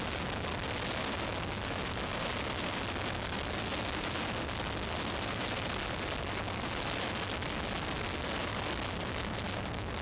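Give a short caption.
Fireworks finale: many shells bursting at once, their bangs merged into one continuous, heavy rumble that overloads the camcorder microphone.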